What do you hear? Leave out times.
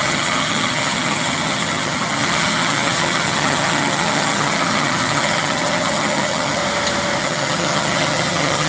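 Tractor engine running steadily while driving a straw reaper that cuts and chops wheat stubble into straw (bhusa), a continuous heavy mechanical din.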